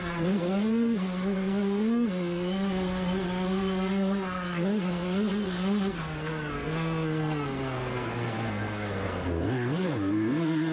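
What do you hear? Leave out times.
Kawasaki KX125 single-cylinder two-stroke motocross engine run hard, pitch climbing and dropping as the throttle is rolled off and pinned again.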